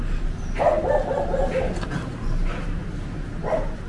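Indian Spitz puppies crying out: a held whine-like cry of about a second, starting about a second in, then a couple of short yips.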